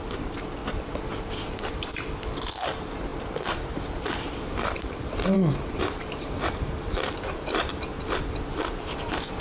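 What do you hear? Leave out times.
Close-up chewing and crunching of raw vegetables and chili dip.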